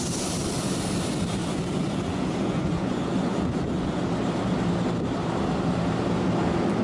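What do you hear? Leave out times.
Hankyu 5100-series electric train pulling away from a platform. Its traction motor whine rises steadily in pitch as it accelerates, over wheel and rail noise.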